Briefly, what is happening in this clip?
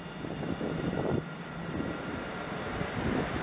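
Dubai Tram (Alstom Citadis) running: a low rumble from inside the tram.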